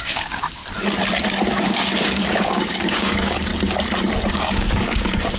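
Water trickling and splashing with small clicks as gutted tilapia are rubbed and washed by hand with rock salt. A steady low hum starts about a second in.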